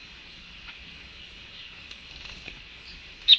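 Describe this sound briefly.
Scattered short calls of wild birds over a steady hiss.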